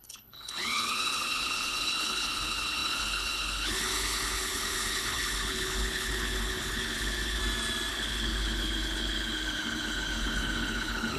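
DeWalt 18V cordless drill driving a 20 mm hole saw into the van's metal roof: a steady motor whine that starts about a second in, steps up in pitch about four seconds in, then slowly falls until it stops near the end.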